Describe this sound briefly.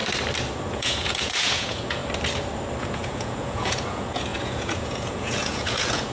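Scorched sublimation paper crinkling and crackling in several bursts as it is peeled off a freshly pressed mug, with a few sharp clicks between them.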